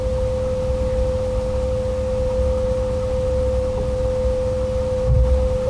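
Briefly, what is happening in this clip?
A steady single-pitched tone, unchanging, over a low rumble.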